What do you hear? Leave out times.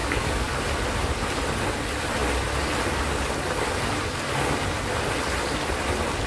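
Pond fountain jets splashing steadily down into the water, a continuous hiss and patter of falling water, with an uneven low rumble underneath.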